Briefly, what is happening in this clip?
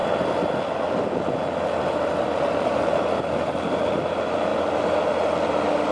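Fendt 936 Vario tractor's six-cylinder diesel engine running steadily under load while pulling an eight-furrow reversible plough through the soil.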